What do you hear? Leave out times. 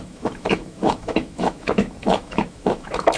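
Close-miked chewing of raw beef and yukhoe: steady wet mouth clicks and smacks.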